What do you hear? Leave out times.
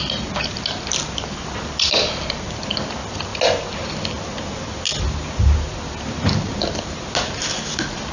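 A child chewing and slurping ramen noodles and sausages.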